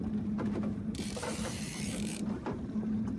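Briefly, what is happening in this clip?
A conventional fishing reel being cranked, its gears clicking, as a hooked halibut is winched up from the bottom on a bent rod, over a steady low hum.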